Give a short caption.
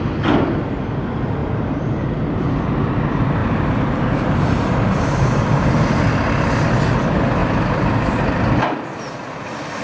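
Steady loud rumble of bus engines idling.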